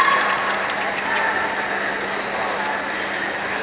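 Steady hall din with a constant low hum and faint, indistinct voices.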